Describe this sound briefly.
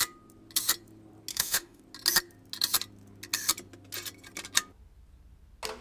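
A cordless drill driving screws into a sheet-metal fan housing in about a dozen short bursts.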